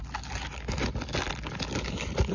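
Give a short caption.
A packaging bag being torn open and crumpled by hand, giving a continuous run of crinkling and crackling.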